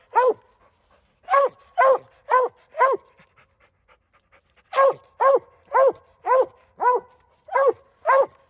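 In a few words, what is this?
dog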